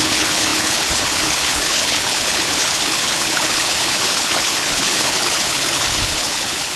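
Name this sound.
waterfall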